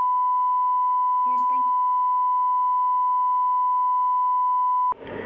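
Broadcast line-up test tone: one steady, pure, high beep held at a constant level that cuts off suddenly about five seconds in, with faint talk underneath it.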